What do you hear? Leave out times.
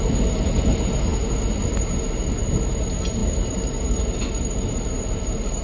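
Long train of Drax biomass hopper wagons rolling past, wheels rumbling on the rails with a thin high squeal and scattered short squeaks, growing gradually quieter.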